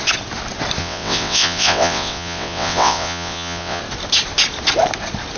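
Hoofbeats of a young saddled Quarter Horse trotting and loping on the dirt of a round pen: irregular thuds and clicks, with a louder burst near the end.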